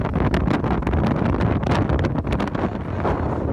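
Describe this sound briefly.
Strong wind buffeting the microphone: a loud, continuous rumbling roar that stays heavy throughout.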